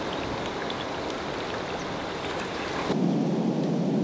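A surface lure being reeled across a pond, its blade churning and spattering the water in a steady hiss. The sound thins out about three seconds in.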